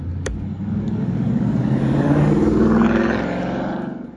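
Ford Mustang accelerating hard away, its engine note climbing steadily in pitch and getting louder up to a peak about three seconds in, then fading quickly as the car pulls away.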